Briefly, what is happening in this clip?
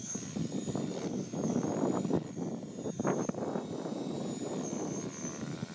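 Align T-Rex 550 electric RC helicopter flying manoeuvres: its rotor blades whoosh and chop in pulses over a thin high motor whine that dips and wavers in pitch.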